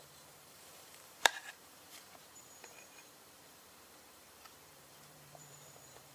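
A metal knife knocking once, sharply, on the flat cooking stone about a second in, followed by a few light ticks.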